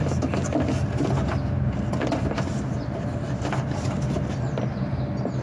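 A car engine idling with a steady low hum, under scattered plastic rustles and clicks from a hand working inside the front wheel-well liner; one sharp click about half a second in.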